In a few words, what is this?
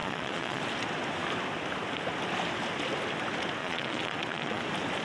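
river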